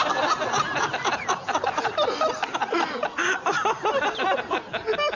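Laughter from a studio audience and the host, many voices at once.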